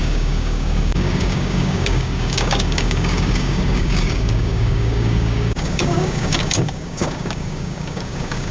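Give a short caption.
Car driving along a wet, slushy road, heard from inside the cabin: a steady low rumble of engine and tyres, with scattered sharp clicks and ticks now and then.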